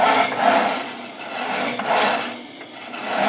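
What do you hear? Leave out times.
HP 7044A X-Y recorder plotting continuously.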